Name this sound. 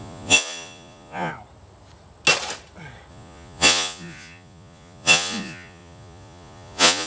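toaster oven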